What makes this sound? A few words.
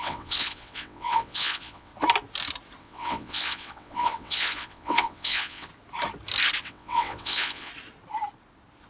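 ratchet wrench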